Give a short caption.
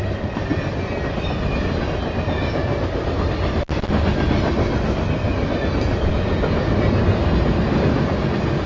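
Freight cars of a long mixed freight train (tank cars, covered hoppers, boxcars, centerbeam flatcars) rolling past at speed: a steady rumble of steel wheels on rail, with occasional sharp clicks as wheels pass over the rail joints.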